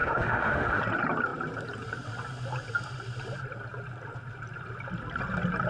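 Steady bubbling and gurgling of air bubbles rising underwater.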